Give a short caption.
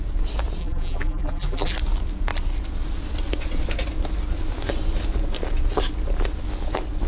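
Close-miked eating: repeated bites and chewing of green cakes taken from a spoon, with scattered crisp crunches and mouth clicks over a steady low hum.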